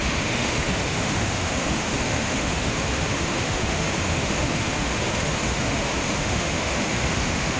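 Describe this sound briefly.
Steady, even rush of a forest waterfall and its rocky stream, falling water heard up close.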